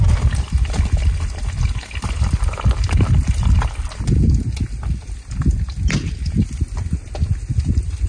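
Liquid poured from a blue enamel coffee pot into a small mug, trickling. Later a single sharp click.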